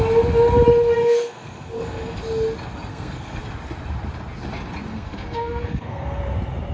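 Semi truck's air horn: one long blast of about a second and a half, then two short toots, and another short toot later on, over the rumble of the diesel tractor pulling away.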